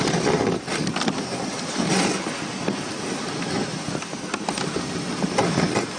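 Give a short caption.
Dog sled gliding over a snow trail: the runners scrape and rumble steadily with frequent small knocks, and wind buffets the microphone.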